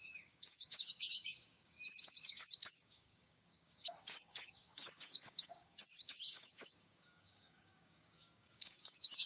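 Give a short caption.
White-eye (pleci) singing in the fast, agitated style.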